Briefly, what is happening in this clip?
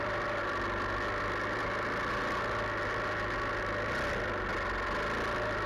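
Yamaha 400 dirt bike engine running loud and close at a steady, nearly unchanging speed while riding.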